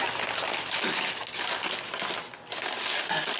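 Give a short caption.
Packing paper being pulled out of a cardboard box and crumpled in the hands: an irregular, continuous run of crinkling and rustling.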